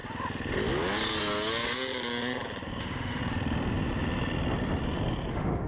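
Husaberg FE350 single-cylinder four-stroke dirt bike engine revving: about half a second in its note climbs and wavers for a second or two, then it runs on at a steadier pitch.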